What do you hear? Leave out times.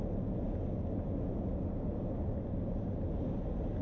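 Steady low rumble of a car's road and engine noise, heard from inside the cabin while driving at highway speed.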